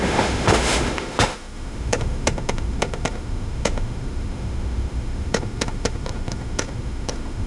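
A few soft knocks, then typing on a MacBook Air laptop keyboard: scattered light key clicks in short irregular runs, with a pause in the middle.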